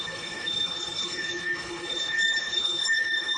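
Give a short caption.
Steady high-pitched whine from an Airbus A320 at close range, over the low engine noise of the towing tractor pushing it back.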